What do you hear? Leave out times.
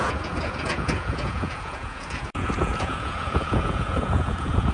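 A vehicle engine running steadily.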